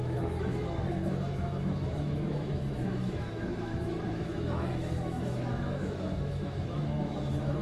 Zürich West, Schweiz - Big Ben Pub Westside
Big Ben Pub Westside, Hardstr. 234, 8005 Zürich
Zürich, Switzerland, 30 December 2014